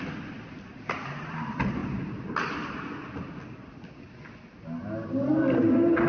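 Two sharp thuds of a basketball, about one and a half seconds apart, echoing in a large covered court. A loud, long, drawn-out shout begins near the end.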